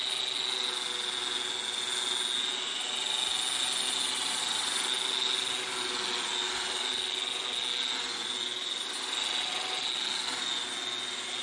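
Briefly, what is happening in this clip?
Handheld round-pad wall sander with built-in dust extraction running steadily, its spinning pad abrading dried wallpaper glue off a concrete wall. It makes a steady high whine over a rough sanding hiss.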